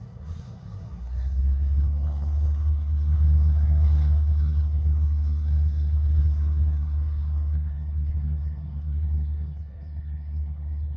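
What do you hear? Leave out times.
Cessna 172's piston engine and propeller at full power for a go-around.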